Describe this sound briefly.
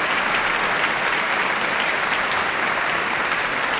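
Large audience applauding.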